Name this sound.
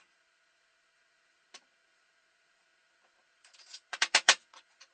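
drill press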